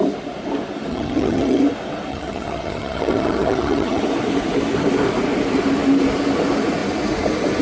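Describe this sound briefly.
DB class 628 diesel multiple unit running past, its underfloor diesel engine giving a steady drone.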